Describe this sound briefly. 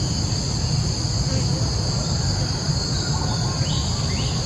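Steady, high-pitched chorus of insects droning without a break over a low steady rumble.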